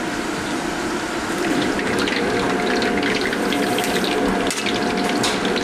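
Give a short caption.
Pastries deep-frying in a wok of hot oil: a steady bubbling sizzle over a low kitchen roar, with a few sharp clicks and taps of metal utensils.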